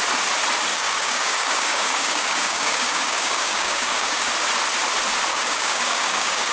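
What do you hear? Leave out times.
Valley stream flowing steadily: an even rush of running water that does not change.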